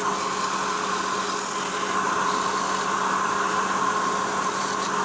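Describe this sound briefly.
Steady whir of a wood lathe spinning a segmented pen blank between centres, with a dust-extraction vacuum running. Abrasive paper sands the spinning blank.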